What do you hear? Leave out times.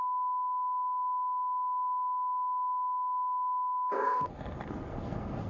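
A steady 1 kHz reference test tone.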